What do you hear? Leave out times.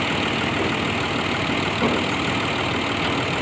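Kubota loader tractor's diesel engine running steadily, with a few short knocks.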